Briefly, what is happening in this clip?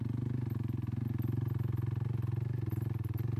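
Motorcycle engine running at a steady pitch while the bike is ridden along a rough dirt track.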